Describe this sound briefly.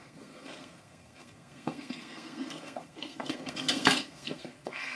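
Toy trains clattering and knocking against a wooden train table's track as a toddler handles them.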